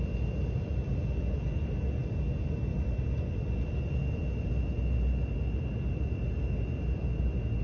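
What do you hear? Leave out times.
Steady jet cabin noise inside an Embraer 175 regional jet on final approach to landing. A deep rumble of its twin turbofan engines and the airflow carries a thin steady whine high above it.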